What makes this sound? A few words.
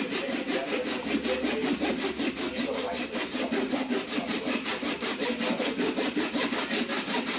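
hand file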